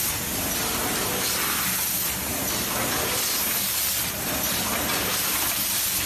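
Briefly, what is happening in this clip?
Automatic potato chip packing machine running.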